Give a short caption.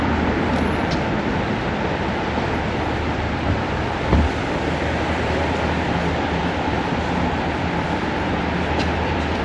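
City street traffic noise, a steady low rumble.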